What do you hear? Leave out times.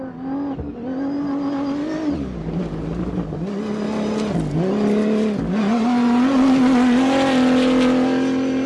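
Cross-country rally cars running hard, engines revving up and dropping back again and again through gear changes.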